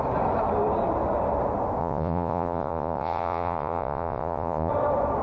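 Football being kicked during five-a-side play: a sharp thud about two seconds in, a louder, brighter smack a second later, and another thud near the end, over a steady background hiss.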